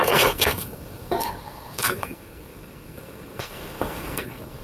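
Paper page of a picture book being turned: a few short rustles in the first second, then a single short tap about two seconds in.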